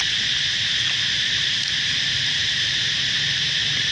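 Steady high-pitched drone of an insect chorus, with a couple of faint clicks in the first two seconds.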